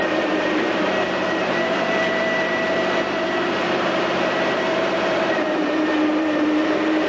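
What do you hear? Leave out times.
Menck cable excavator's diesel engine running steadily under a constant rushing noise, its humming tones shifting a little up and down in pitch.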